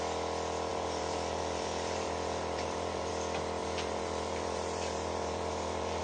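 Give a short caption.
Small electric pump of an air-conditioner cleaning kit running with a steady hum, forcing water through a spray wand onto the indoor unit's coil with a faint hiss.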